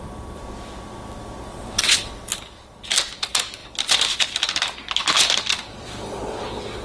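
A round metal cookie cutter pressed and twisted through rolled butter cookie dough on parchment paper: a run of crisp crackles and ticks starting about two seconds in and stopping near six seconds.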